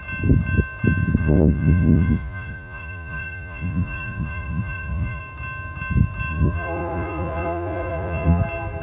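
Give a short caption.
Wind gusting on the microphone.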